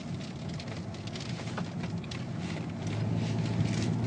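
Car cabin noise while driving: a steady low engine hum with tyre and road noise, heard from inside the car. It grows a little louder about three seconds in.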